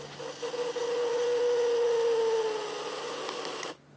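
Resistograph's electric drill motor whining as it spins its thin needle drill, the pitch sagging slightly over a couple of seconds. A few short clicks come near the end.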